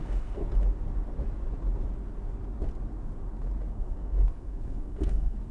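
Low, steady rumble of a car on the move, the road and engine noise of city driving, with two short clicks about three and five seconds in.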